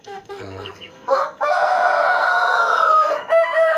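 Ayam kampung (Indonesian village chicken) rooster crowing loudly in a long drawn-out crow starting about one and a half seconds in, with another crow beginning near the end.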